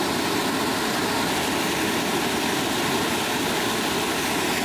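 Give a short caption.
Waterfall: a loud, steady rush of falling water, unchanging throughout.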